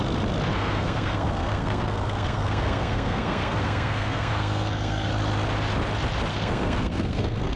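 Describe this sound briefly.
Motorcycle engine running steadily at cruising speed, with a constant low hum under heavy wind buffeting on the microphone.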